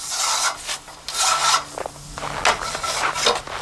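Telescoping metal roof-rake pole being pulled out section by section: the tubes slide against each other with a rasping scrape, twice, then give a sharp click a little over halfway through and a lighter one after.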